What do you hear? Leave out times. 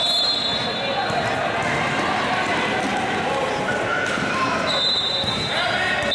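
Indoor basketball game sounds in a large, echoing gym: players and spectators calling out and talking over one another, and a basketball bouncing on the hardwood court.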